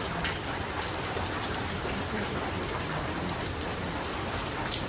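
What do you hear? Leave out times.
Steady rainfall, an even hiss of rain with many scattered sharper drop hits.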